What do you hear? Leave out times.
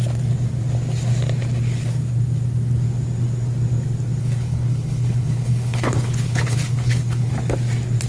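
A steady low hum runs underneath.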